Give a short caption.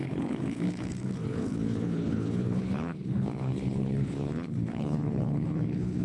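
Off-road 4x4 engines running hard and revving through sand, the pitch repeatedly climbing and dropping.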